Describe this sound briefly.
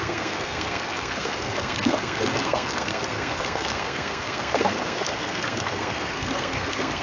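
A small shallow stream rushing and burbling steadily around concrete blocks.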